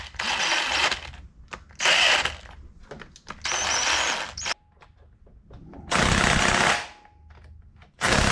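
Handheld power tool run in six short bursts, driving down the fasteners of a Yamaha Banshee two-stroke twin's cylinder head. The last two bursts are louder and heavier.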